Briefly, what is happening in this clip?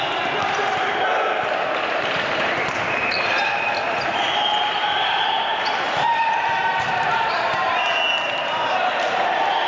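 Indoor volleyball play on a hardwood gym floor: a steady mix of players' voices and calls, sneakers squeaking briefly again and again, and scattered knocks of the ball being hit and bouncing.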